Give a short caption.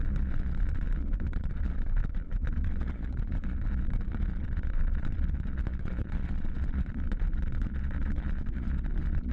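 Steady wind buffeting and road rumble picked up by a bicycle-mounted camera as the bike rolls along rough, patched asphalt, deep and unbroken throughout.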